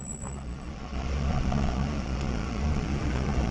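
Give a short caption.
Safari jeep engine running with its rumbling ride noise as it drives over a stony, gravel track, heard from inside the cab.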